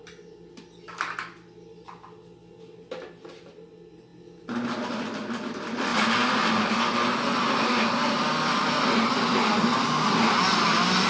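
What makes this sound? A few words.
blender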